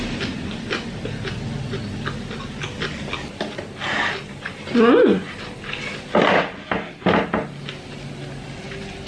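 A house cat meows once about halfway through, a short call that rises and falls in pitch. A few short, louder noises follow close after it.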